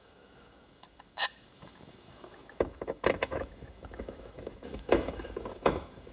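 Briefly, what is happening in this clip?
Screwdriver and plastic mounting bracket clicking and knocking as a mirror monitor is screwed onto its mount: scattered small taps.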